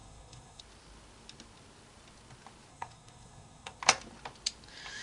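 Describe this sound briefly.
Plastic hull parts of a 1/450 Hasegawa Akagi model kit clicking and tapping as they are pressed and fitted together by hand. A few faint clicks come first.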